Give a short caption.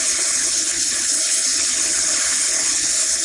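Compressed-air blow gun blowing chips out of a freshly reamed .308 rifle chamber.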